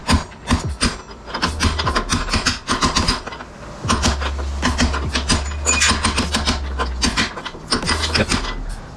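Ball-peen hammer tapping a steel pin punch in quick runs of light metallic taps, several a second, with short pauses between runs, working around the edge to drive out the lower headset cup.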